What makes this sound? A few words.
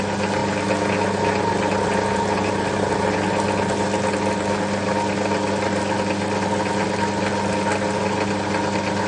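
lathe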